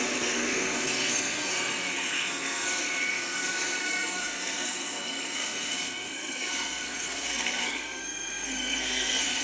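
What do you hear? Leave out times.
Bosch GTS 18V-216 cordless table saw running and ripping a length of CLS softwood along its fence: a steady motor whine under the cutting noise of the blade.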